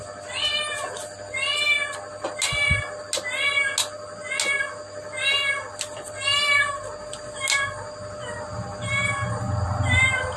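A cat meowing over and over, a short rise-and-fall call about every three-quarters of a second, with scattered sharp clicks between.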